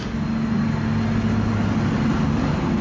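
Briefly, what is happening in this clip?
A cleaver chopping through a fish into steaks on a wooden board: about seven sharp knocks, spaced irregularly, some close together.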